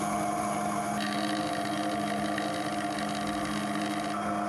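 Watchmaker's lathe running with a steady motor hum while a fine twist drill bores into a spinning silver steel pillar. A higher hiss of cutting comes in about a second in and stops shortly before the end.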